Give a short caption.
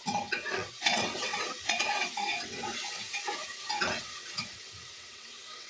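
Oil and masala sizzling in an aluminium pressure cooker while a metal slotted spoon scrapes and stirs against the pot in short bursts.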